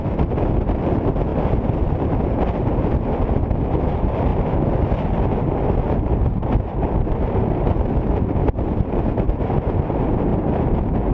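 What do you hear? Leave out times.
Wind buffeting a moving GoPro camera's microphone: a steady, loud rumbling rush.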